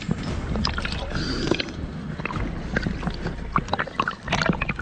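Water sloshing and gurgling against a boat hull, heard from a camera at the waterline, with many small irregular knocks and clicks over a low rumble.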